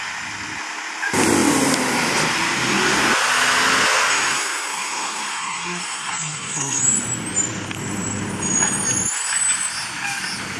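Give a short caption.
Automated side-loader garbage trucks running on diesel.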